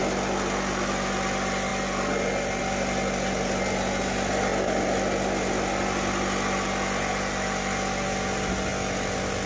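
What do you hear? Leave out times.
Electric soybean grinder running steadily, its motor humming as it grinds soaked soybeans into a slurry for tofu, with the slurry pouring from its spout into a basin.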